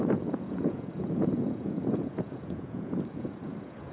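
Wind buffeting the microphone: an uneven low noise that rises and falls in gusts.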